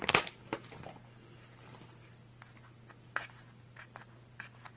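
Thin plastic protective film crinkling as it is peeled off a smartphone, loud over the first half second, then a few faint light clicks and taps as the phone is handled, over a faint steady low hum.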